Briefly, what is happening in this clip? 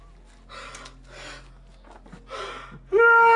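A man's faint gasping, sobbing breaths as he cries.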